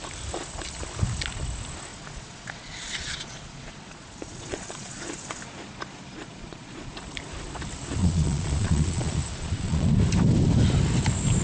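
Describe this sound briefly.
Apple being chewed close to the microphone: crisp crunching with small mouth clicks and smacks.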